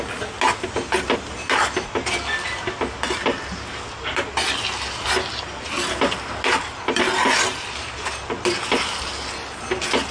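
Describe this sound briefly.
Steel spoon scraping and knocking against a frying pan in irregular strokes as eggs are broken up and scrambled into an onion-tomato masala, with a soft sizzle of frying underneath.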